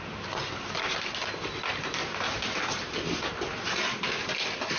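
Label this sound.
paper handling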